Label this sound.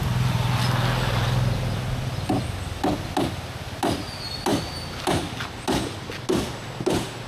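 hand tool strikes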